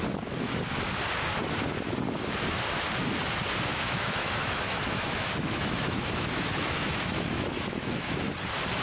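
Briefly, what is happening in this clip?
Wind blowing hard across the microphone with a low, buffeting rumble, over small waves washing against the shore.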